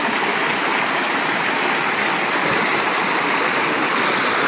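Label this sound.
river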